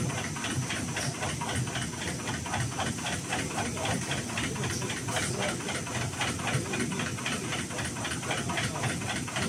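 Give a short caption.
CNC knife pleating machine running.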